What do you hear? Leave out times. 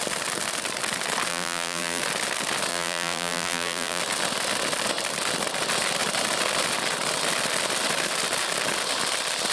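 350-gram consumer fireworks fountains burning, a loud, steady hiss of spraying sparks with no pauses.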